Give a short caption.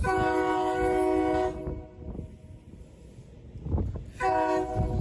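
SEPTA regional rail train's multi-note horn sounding for a grade crossing: a long blast, a short one.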